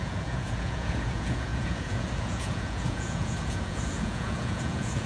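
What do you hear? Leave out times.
Pacific National freight locomotives (TT and NR class diesel-electrics) passing close by: a steady low engine rumble that builds as they go past.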